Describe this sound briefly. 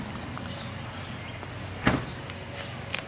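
Outdoor ambience with a steady low hum.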